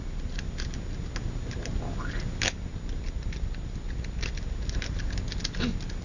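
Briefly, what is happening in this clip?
Small irregular metallic clicks and scrapes of a homemade lock pick working the pins of a Master Lock No. 1 padlock.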